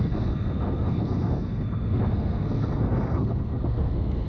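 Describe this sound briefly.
Sport motorcycle engine running as it filters through motorway traffic, under heavy wind buffeting on the rider's camera microphone.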